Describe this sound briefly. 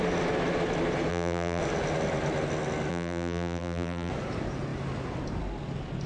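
Yamaha Passol moped with a swapped-in Yamaha Jog engine, heard from on board while riding.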